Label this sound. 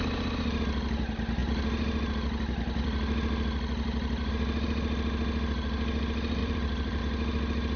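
motorcycle engine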